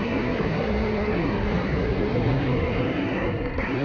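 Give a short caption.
Syma X5C toy quadcopter's four small brushed motors and propellers whining, heard from its own onboard camera. The pitch wavers up and down as the throttle changes.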